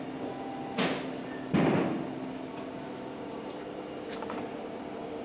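Two knocks about three-quarters of a second apart, the second much louder with a short ringing tail, like a cabinet or door being shut, over a steady hum of several pitches.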